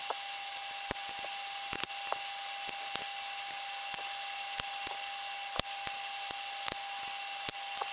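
Light, irregular clicks and taps, one or two a second, from a metal round pastry cutter against a stone worktop and a glass bowl of water as rounds of semolina gnocchi dough are cut out. A faint steady hum sits underneath.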